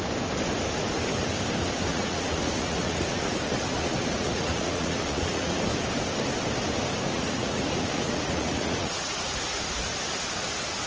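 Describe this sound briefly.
Mountain stream water rushing over boulders into a pool, a steady full rush.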